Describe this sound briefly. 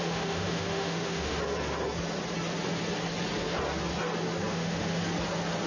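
Pressure washer jet spraying water into the compressor compartment of an air conditioner outdoor unit: a steady loud hiss over a low steady hum.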